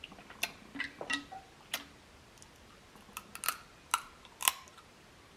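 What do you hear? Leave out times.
Boiled crab leg shells being cracked and snapped apart by hand.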